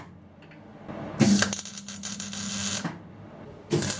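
MIG welder arc crackling and sizzling in short bursts over a steady hum: one burst dies away just after the start, a second runs for about a second and a half in the middle, and a third starts right at the end.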